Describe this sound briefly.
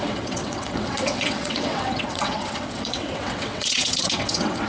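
Water dripping and splashing out of a washing machine's rubber drain hose as it is handled.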